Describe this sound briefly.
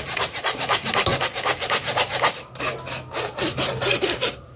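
Egg yolks being scraped through a fine mesh kitchen sieve.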